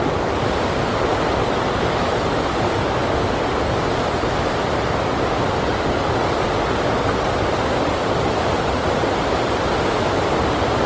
Concrete man-made waterfalls. Recorded with Zoom H2n (XY, gain on 10, on a small tripod, handheld) from the northern bank.
Koprivničko-križevačka županija, Hrvatska, 21 March 2021